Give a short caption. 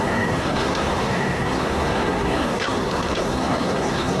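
Outdoor ambience: a steady background hiss with scattered bird calls, about five short sharp calls and faint high chirps later on.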